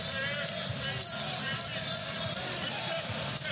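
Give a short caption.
Basketball arena sound during live play: a ball dribbled on the hardwood court, sneaker squeaks and a steady crowd murmur.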